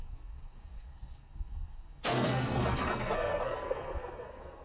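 A single shot from an AR-15-style carbine about two seconds in, followed by a long echoing decay that fades over two to three seconds.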